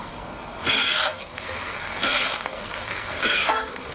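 Shredded cabbage and onions sizzling in hot oil on a large flat metal griddle. About a second in, two flat metal spatula blades start working the vegetables: three clattering, lightly ringing strokes against the griddle, about one a second.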